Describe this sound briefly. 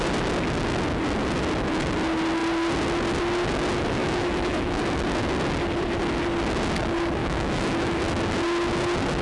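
Motorcycle riding in traffic: loud wind rush on the camera's microphone over a steady engine note, which drops in pitch as the bike slows.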